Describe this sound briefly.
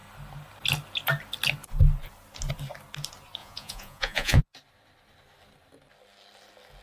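Close-up food-preparation sounds: a butter wrapper being crinkled and unwrapped, an egg cracked over a glass bowl, and thick batter worked with a spatula.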